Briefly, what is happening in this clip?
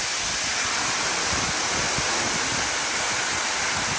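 A tall waterfall, its water pouring down a sandstone cliff onto a rock ledge and pool, making a steady, loud rushing hiss.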